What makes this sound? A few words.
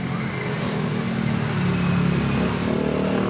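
vehicle engine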